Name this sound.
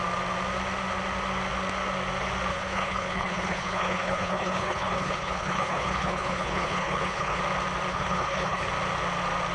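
machine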